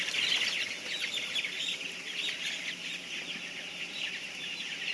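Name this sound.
chicks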